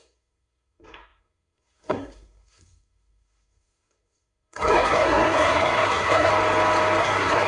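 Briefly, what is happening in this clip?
Axminster MCB115SHD metal-cutting bandsaw: a few light clicks.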